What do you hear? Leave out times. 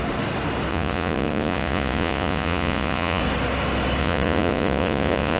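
Hino 500 truck's diesel engine running under load as it pulls a loaded trailer toward the camera, growing a little louder as it nears, with a few brief rises and falls in pitch, amid road traffic.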